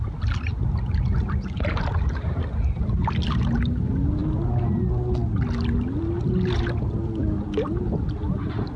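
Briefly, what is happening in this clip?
Choppy salt water lapping and slapping close to the microphone, with sharp splashes and wind.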